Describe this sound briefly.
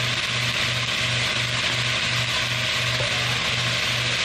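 Shredded chicken, carrots, celery and onion sizzling steadily as they sauté in a soup pot.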